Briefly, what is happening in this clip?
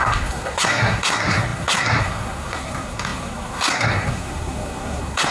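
Airsoft guns firing single shots.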